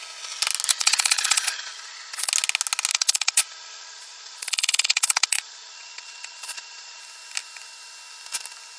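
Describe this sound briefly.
Loose gravel and dirt scraped and scooped out of a hole by hand.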